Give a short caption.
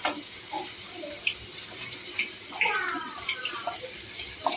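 Hot oil sizzling steadily in a steel kadai on a gas stove, with a few light clicks of a metal spatula against the pan.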